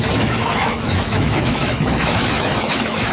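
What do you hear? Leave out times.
Hyundai 500LC-5 excavator's diesel engine and hydraulic system running steadily under load as its scrap shear bites into a car body.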